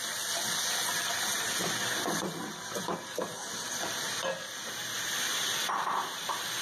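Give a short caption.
Sliced onions sizzling in hot oil in a metal pot, stirred with a spatula that scrapes and knocks against the pot now and then.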